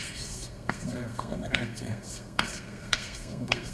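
Chalk writing on a blackboard: a quick run of sharp taps as the chalk strikes the board, with scratchy strokes between them.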